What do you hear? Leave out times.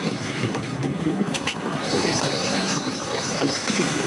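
Wind on the microphone and water against a fishing boat's hull, with a spinning reel being cranked against a hooked fish.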